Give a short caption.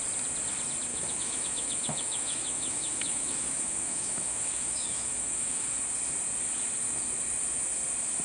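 Steady high-pitched drone of insects.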